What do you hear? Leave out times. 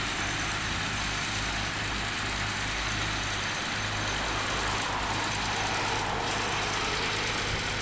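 Steady diesel engine noise from a Cat 311D LRR excavator and a Caterpillar tracked skid steer working.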